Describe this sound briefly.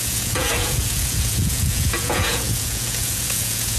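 Steak and sliced peppers and onions sizzling steadily on a Blackstone flat-top griddle. A steel spatula scrapes and clacks against the griddle plate as the vegetables are tossed.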